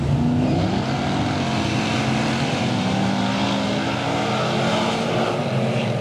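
Engines of several off-road 4x4 trucks and Jeeps revving and running, with one climbing in pitch over the first couple of seconds and then holding steady.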